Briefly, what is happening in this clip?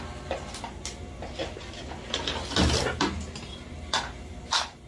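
A series of clicks and knocks from small objects being handled.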